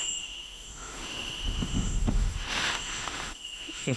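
Crickets and other night insects chirping in steady, evenly pulsing high tones. A brief rustle of movement is heard near the middle.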